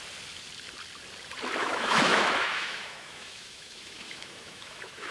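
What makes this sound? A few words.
sea waves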